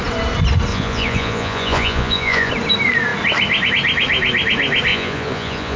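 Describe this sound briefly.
Honeybees buzzing around an opened Langstroth hive.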